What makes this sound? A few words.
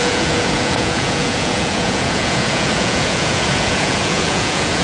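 waterfall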